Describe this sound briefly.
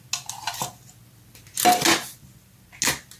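Thick butter slime being pulled, stretched and squished by hand, giving scattered soft sticky clicks and pops with pauses between them.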